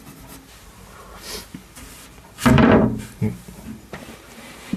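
A single loud knock about two and a half seconds in, with a smaller knock near the end. Before it come a few faint scratchy strokes of a coloured pencil on paper.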